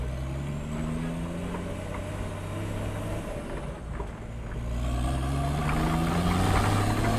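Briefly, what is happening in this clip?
BMW 525tds turbo-diesel straight-six accelerating, its revs climbing through a gear.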